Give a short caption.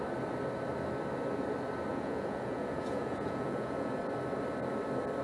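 Steady machine noise, an even whoosh with a faint steady hum, unchanging throughout.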